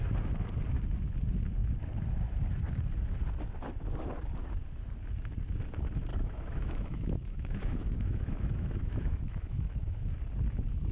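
Wind buffeting the microphone of a handlebar-mounted camera on a mountain bike riding down a dirt trail, a continuous low rumble, with mountain bike tyres rolling over the dirt and scattered knocks from the bike.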